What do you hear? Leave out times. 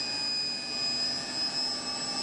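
A 220 V universal motor running with no load off an old Hodson and Gault 110 V DC generator, giving a steady high whine with several steady lower tones under it. The motor's bearing is dying.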